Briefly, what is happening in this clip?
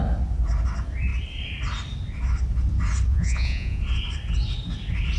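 Marker pen squeaking faintly on a whiteboard in a string of short written strokes.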